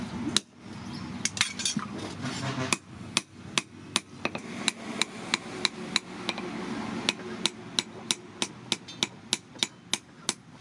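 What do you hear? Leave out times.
Hand hammer striking red-hot chainsaw-bar steel on a steel post anvil, forging a knife blade: fast, dense blows with the anvil ringing. After a break the strikes come sparser over a low rumble.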